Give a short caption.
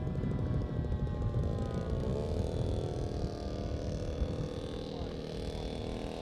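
Engine of a giant-scale radio-controlled Fokker D.VII model running at low throttle as it taxis on grass.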